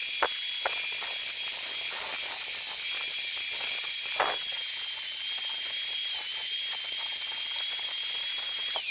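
Small electric angle grinder running with a steady high whine and hiss while a piece of PVC is held against its disc to shape it, with a couple of sharp ticks. Near the end it is switched off and the whine falls away quickly as the disc spins down.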